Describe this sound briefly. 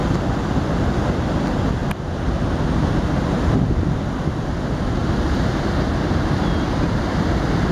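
Steady rush of a flowing river: an even, unbroken wash of water noise.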